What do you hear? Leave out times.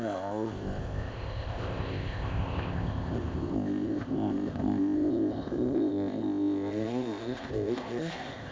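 Dirt bike engine ridden hard on a motocross track.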